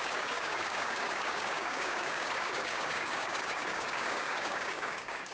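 A crowd applauding, many hands clapping in a steady dense patter that eases off slightly near the end.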